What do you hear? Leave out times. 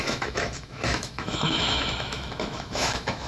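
Cardboard retail box of a PC case fan being handled and opened: several light cardboard knocks and taps.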